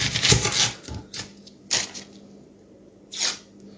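Kitchen knife cutting into an onion while its dry papery skin is peeled and torn away. There is a dense rustle in the first second, then three short scrapes spaced out through the rest.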